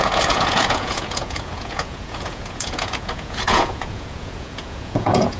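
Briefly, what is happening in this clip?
Food-prep handling sounds at a small counter: a plastic zip-top bag crinkles as vegetables are handled over a bowl, with small clicks of things being moved.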